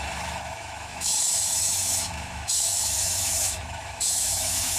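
Electric sanding disc running with a steady hum while a pipe bowl blank is pressed against its 60-grit abrasive, giving three loud grinding hisses about a second long each, with short breaks as the piece is lifted and turned.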